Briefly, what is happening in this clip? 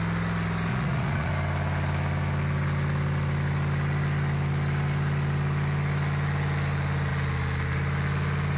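Off-road competition vehicle's engine close by.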